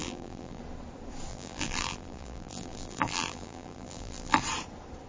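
Knife slicing tomatoes on a cutting board, faint. A sharp knock comes right at the start, then three soft cuts follow over the next few seconds.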